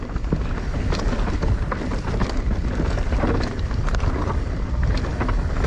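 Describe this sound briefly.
Mountain bike descending a rough dirt downhill trail at speed.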